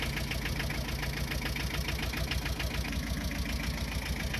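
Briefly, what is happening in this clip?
Tata Ace Gold mini-truck engine being started remotely: the starter cranks briefly.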